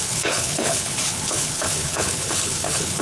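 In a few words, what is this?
spatula stirring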